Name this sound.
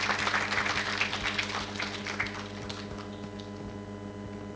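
applause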